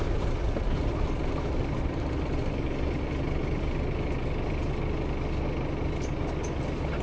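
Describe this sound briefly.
Engine of a Scania CN270UB city bus running, heard from inside the passenger cabin as a steady low drone whose pitch shifts a couple of times, with a few sharp clicks.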